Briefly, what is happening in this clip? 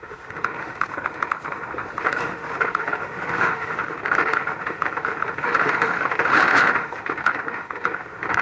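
Off-road vehicle driving a rough, rocky dirt track, heard through a mounted camera.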